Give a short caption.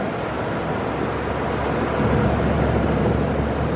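Steady road and engine noise of a van driving at motorway speed, heard from inside the cab, with a strong low hum.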